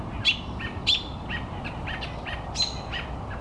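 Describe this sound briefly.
Several songbirds giving rapid, repeated short alarm calls, mobbing a cat that has caught one of their kind.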